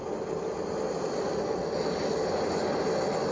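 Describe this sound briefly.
Small metal-melting furnace running with a steady roar as it heats a crucible of bronze scrap to melt it down, with a few faint clicks.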